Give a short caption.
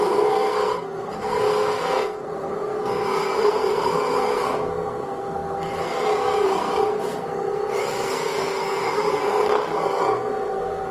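A spindle gouge cutting wood spinning fast on a lathe.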